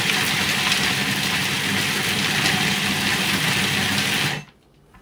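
Food processor with an S blade running steadily, grinding Medjool dates, almonds and seeds into a sticky mix. The motor cuts off suddenly about four and a half seconds in.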